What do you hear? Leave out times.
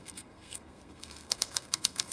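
Ambassadeur 1500C baitcasting reel being handled.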